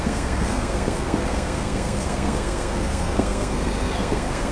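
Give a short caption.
Marker pen writing on a whiteboard: faint scratching strokes over a low, steady room hum.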